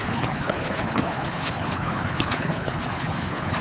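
Tennis ball struck by rackets and bouncing on a hard court during a rally: a series of sharp pops at uneven spacing, the loudest about two and a half seconds in, with running footsteps on the court.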